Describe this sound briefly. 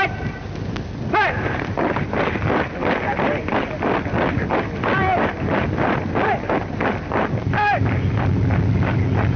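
Men's voices shouting drill commands amid scattered knocks.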